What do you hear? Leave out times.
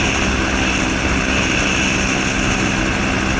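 Gyrocopter's Subaru EA-81 flat-four engine and pusher propeller droning steadily over a rushing, fluctuating wind noise during the descent to land.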